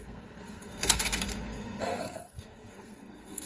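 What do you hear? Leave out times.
Metal door hardware clicking and rattling as the lever handle, taped latch and a tool jammed in it as an improvised door stop are worked by hand.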